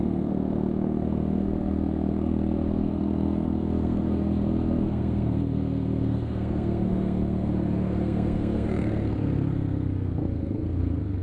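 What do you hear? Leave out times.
Honda CBR150R's single-cylinder engine running under a rider.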